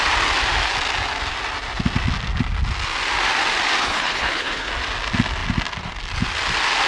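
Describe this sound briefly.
A fireworks battery firing volleys of rockets.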